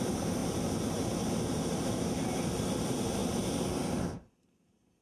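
A hot air balloon's propane burner firing: a loud, steady roar that cuts off suddenly after about four and a half seconds.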